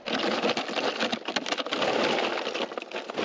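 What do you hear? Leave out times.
Ice rattling and crunching as it is tipped and packed into an esky over fish.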